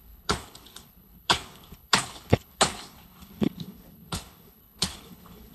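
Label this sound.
chopping wood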